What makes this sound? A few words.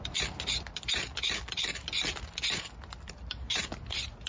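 fire striker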